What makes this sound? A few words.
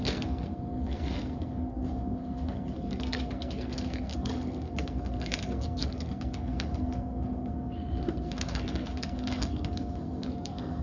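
plastic bag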